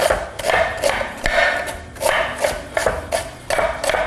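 Knife slicing a whole unpeeled ginger root, a quick run of sharp cutting strokes about four a second, with a short pause about two seconds in.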